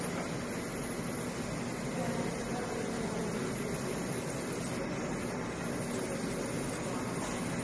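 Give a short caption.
Steady hum and hiss of a coffee bar's background machinery and room noise, even throughout, with no distinct event; the milk pour itself is not heard.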